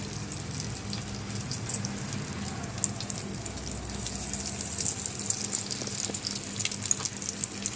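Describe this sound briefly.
Cornflake-crumbed chicken pieces deep-frying in hot oil in a steel pan: a faint, steady sizzle with fine crackling.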